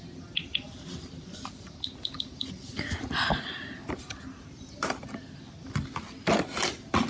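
Toy groceries being handled in a plastic shopping basket: light plastic clicks and taps, a brief rustle about three seconds in, and a few louder knocks near the end.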